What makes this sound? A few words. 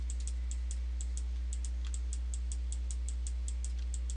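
computer mouse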